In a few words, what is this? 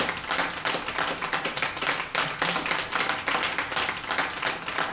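applause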